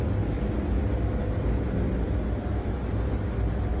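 Vertical indoor skydiving wind tunnel running: a loud, steady rush of air with a faint, even hum underneath.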